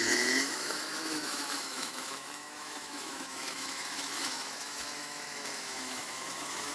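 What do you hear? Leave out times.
Landxcape 790 robotic lawn mower working through tall weeds: a steady electric motor hum whose pitch wavers up and down as the load changes.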